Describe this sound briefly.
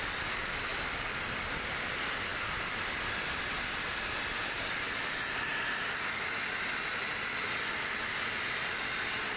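Airman PDS655 portable diesel screw air compressor running steadily on a test run after an airend service: a loud, even rushing hiss of air over the engine's running.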